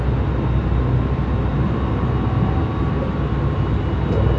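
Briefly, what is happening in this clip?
Running noise inside a JR West 681-series express motor car (MoHa 681) at speed.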